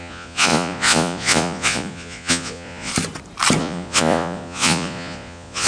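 A Chinese cleaver chops red screw peppers on a round wooden chopping block: about ten sharp knocks of the blade on the wood, roughly two a second, with a short gap near the end.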